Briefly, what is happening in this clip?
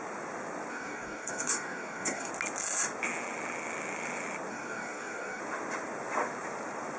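A small MOSFET-driven Tesla coil runs with a faint steady hiss.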